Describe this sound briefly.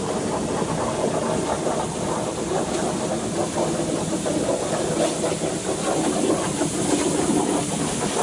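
Gantry CNC plasma cutter's torch cutting steel plate.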